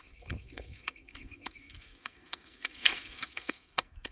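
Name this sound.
cracking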